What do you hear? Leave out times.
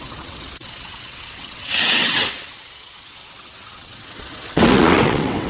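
Firework rockets from a Pyro Mafia Mobsters crate, fired one at a time.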